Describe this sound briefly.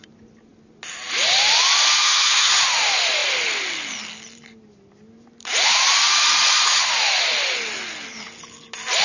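Electric drill boring holes through PVC pipe: one run winds down.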